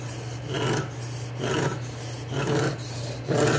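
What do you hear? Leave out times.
D2 steel knife blade, held in a DMT Aligner clamp guide, stroked across a bench stone with light pressure.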